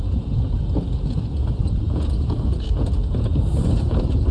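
Low, steady rumbling ambience from a horror film's soundtrack, with faint scattered ticks and creaks over it.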